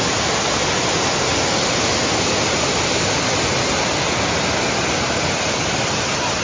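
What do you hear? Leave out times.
Waterfall and cascading creek.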